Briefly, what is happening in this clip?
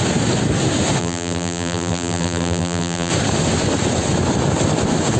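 Loud, steady rushing and splashing of floodwater churned up beside a vehicle driving through a flooded street, mixed with wind buffeting the microphone.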